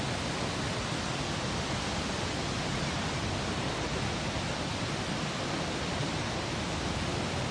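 Loud, steady rush of water from Niagara Falls pouring over the crest, an even unbroken noise with no changes.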